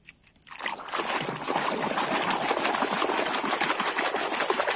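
A muddy plastic toy being swished and scrubbed in a basin of frothy, muddy water: continuous splashing and sloshing that starts about a second in, after a couple of light plastic knocks.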